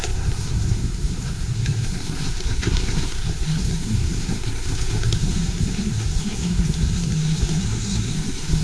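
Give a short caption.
A motor vehicle running, with a loud, continuous low rumble.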